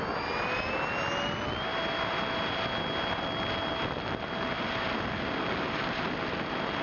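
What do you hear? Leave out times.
Loud wind rush on the camera under the wing of a ParkZone Habu electric ducted-fan RC jet in flight.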